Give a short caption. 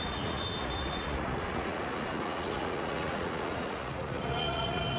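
Busy city road traffic: a steady roar of passing vehicles.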